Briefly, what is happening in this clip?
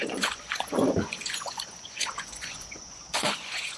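Splashing in shallow creek water as someone wades.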